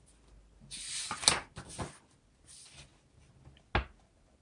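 Pages of a thin paperback picture book being turned by hand: a paper rustle and flick lasting about a second, then a single light tap near the end.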